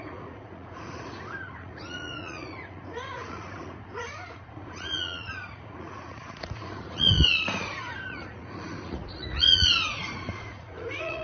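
Newborn Persian kittens mewing: their first meows, about six thin, high calls that fall in pitch, the two loudest about seven and ten seconds in.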